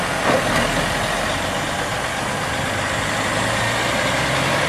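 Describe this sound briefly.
Caterpillar C12 diesel engine of a 2000 Peterbilt 377 semi tractor running as the truck is driven, its pitch rising a few times as it pulls.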